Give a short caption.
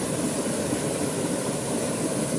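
Small waterfall pouring into a rock pool: a steady, unbroken rushing of falling water.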